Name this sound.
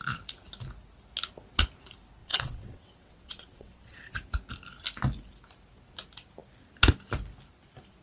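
soap cutting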